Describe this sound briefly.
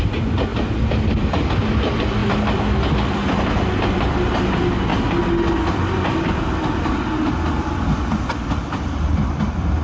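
Hokuriku Railroad Asanogawa Line two-car electric train, set 8801+8811, passing close by: wheels clicking over rail joints above a low rumble.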